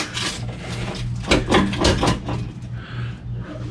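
Irregular clunks, knocks and scraping of a Jeep Wrangler JL's front bumper being worked loose and lifted off its frame mounts.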